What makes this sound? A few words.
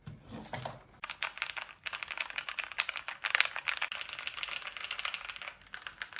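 computer keyboard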